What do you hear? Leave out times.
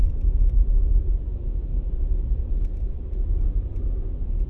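Car engine and road noise heard from inside the cabin while driving slowly.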